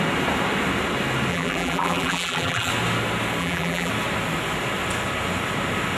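Steady background hum and hiss of the room, with a low drone underneath and a couple of faint brief sounds about two to three seconds in.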